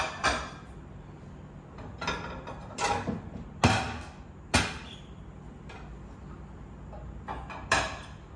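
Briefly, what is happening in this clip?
Dinner plates clinking and knocking as they are taken out of a kitchen cabinet and set down on the counter, about ten sharp clinks at irregular intervals, some in quick pairs. A steady low hum runs underneath.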